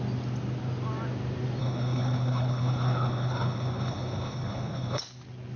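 A golf driver striking a teed ball: one sharp crack about four and a half seconds in.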